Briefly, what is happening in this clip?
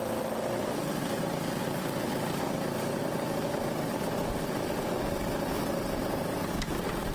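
Battery-powered electric chainsaw running steadily at full speed, its chain cutting down into the top of a flat-screen TV.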